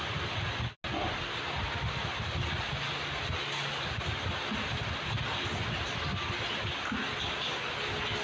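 Electric stand fan running close to the microphone: a steady whooshing hiss with uneven low rumbling from its air stream, cut out briefly about a second in.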